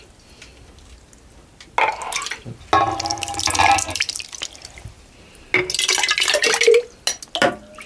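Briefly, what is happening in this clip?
Metal ladle scooping a frothy milky liquid from an enamel bowl and pouring it into a glass jar.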